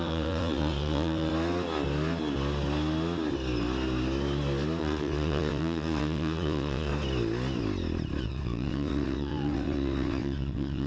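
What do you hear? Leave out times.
Off-road dirt bike engine running hard, its revs rising and falling again and again.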